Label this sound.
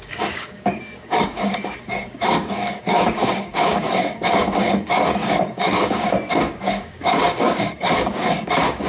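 hand plane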